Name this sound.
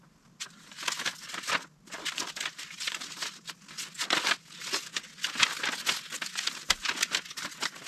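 paper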